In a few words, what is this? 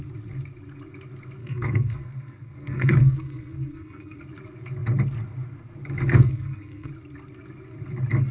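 rowing boat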